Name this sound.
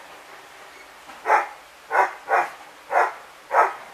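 dog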